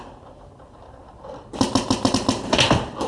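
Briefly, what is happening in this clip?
Paintball markers firing in short bursts and rapid strings of shots, with quieter pauses between the bursts.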